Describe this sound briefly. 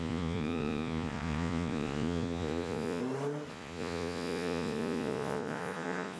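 Honda CBR650F inline-four with a Scorpion aftermarket exhaust, run on a rolling-road dynamometer.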